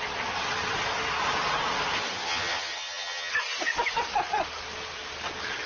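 Wheel loader working against a tall pile of loose material, heard as a steady loud rushing noise. About three and a half seconds in, a quick run of sharp loud sounds comes as the pile collapses onto the machine.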